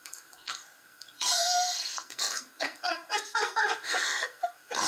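A boy coughing and gagging on a raw oyster he cannot swallow: a short run of sudden, irregular coughs and gags that starts about one and a half seconds in, with another loud one near the end.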